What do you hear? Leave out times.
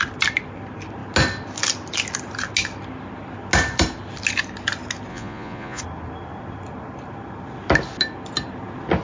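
Dishes and kitchen utensils being handled: sharp separate clinks and taps.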